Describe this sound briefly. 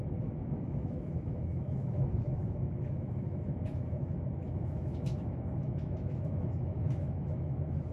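Steady low rumble of a Nuriro electric multiple-unit train running along the track, heard from inside the passenger car, with a few faint clicks and creaks.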